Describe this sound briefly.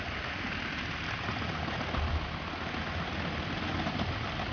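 Lego 9V train running along its track: a steady rolling noise of the motor and wheels on the metal rails.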